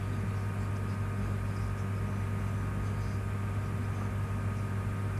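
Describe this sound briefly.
Steady low hum with a faint hiss over it, unchanging throughout.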